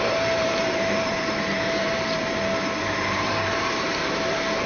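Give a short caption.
Bissell MultiClean upright vacuum running steadily as it is pushed across carpet and a rug, with a constant motor whine over the rush of suction.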